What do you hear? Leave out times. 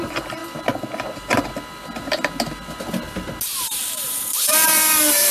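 Handheld angle grinder grinding steel.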